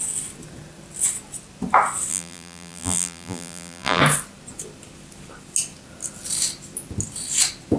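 Moulded kinetic sand being sliced with a thin blade: soft, gritty scrapes and crumbles about once a second, with one louder scrape about four seconds in.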